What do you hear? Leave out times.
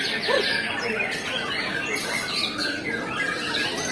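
Many caged competition songbirds singing at once: a dense, unbroken tangle of overlapping chirps, whistles and trills.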